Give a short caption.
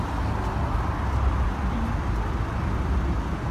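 Steady low noise of a queue of road traffic idling at lowered level-crossing barriers, with an uneven low rumble underneath.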